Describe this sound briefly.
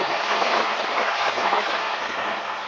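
Small sea waves lapping at the shoreline.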